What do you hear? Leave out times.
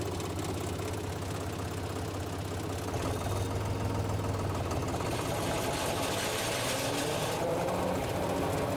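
International Harvester tractor's diesel engine running steadily.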